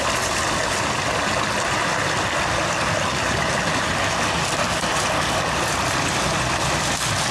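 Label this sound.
stream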